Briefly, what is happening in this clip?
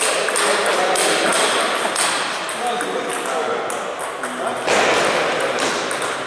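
Table tennis ball struck back and forth with rubber-faced paddles and bouncing on the table during a doubles rally, a quick run of sharp clicks, with voices in the background.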